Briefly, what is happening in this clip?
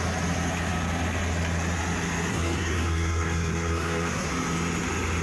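Kubota DC-70G combine harvester's diesel engine running steadily as the machine works across a muddy, flooded rice paddy, a continuous low hum with small swells in level.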